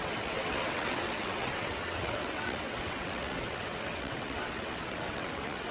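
Heavy rain falling steadily on a flooded street, an even hiss.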